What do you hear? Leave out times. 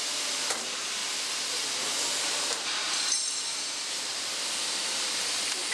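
Horizontal hydraulic riveting machine at work, a steady hissing noise.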